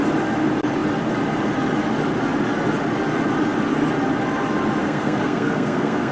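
Steady low hum and hiss of background noise, unchanging throughout, with no voices.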